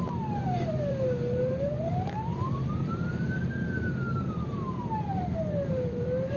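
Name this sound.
siren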